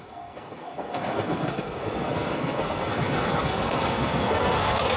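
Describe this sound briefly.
JR Shikoku 2700 series diesel express train passing.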